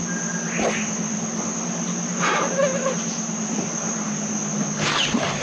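A steady, high-pitched drone of insects, over a steady low hum, with a few faint brief knocks and a soft thump near the end.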